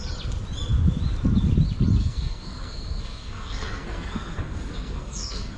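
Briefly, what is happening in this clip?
Birds calling outdoors.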